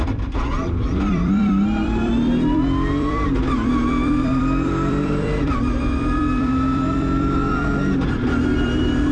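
BMW E36 M3 straight-six engine heard from inside the cabin under hard acceleration. Its pitch climbs steadily and drops sharply at each upshift, about 6 and 8 seconds in.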